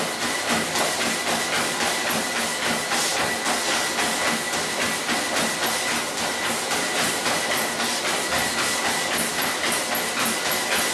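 Motorised treadmill running with a steady high whine, a Doberman's paws striking the moving belt in a quick, even rhythm.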